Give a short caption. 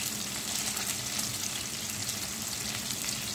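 Whole bisugo (threadfin bream) frying in hot oil in a pan: a steady, crackling sizzle.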